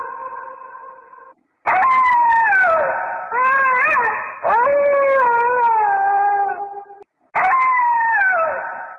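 A run of dog-like howling cries, about five of them. Each is high, wavers, and slides down in pitch over a second or two, with two brief near-silent breaks between them. It is heard through a thin, low-quality recording.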